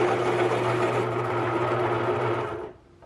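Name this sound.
pencil sharpener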